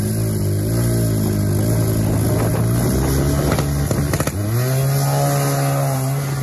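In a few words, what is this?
snowmobile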